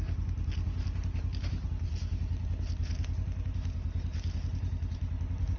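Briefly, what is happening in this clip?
A drip torch's flame and dry leaf litter crackling and rustling as the leaves are lit.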